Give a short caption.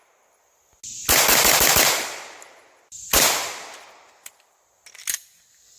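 Semi-automatic pistol fired in rapid strings of shots, several strings in all, separated by pauses.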